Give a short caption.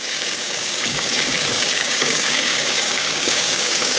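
Small bream and crappie frying in hot grease: a steady sizzle that does not let up.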